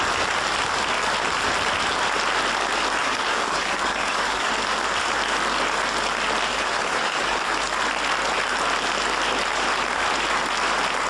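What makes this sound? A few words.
applause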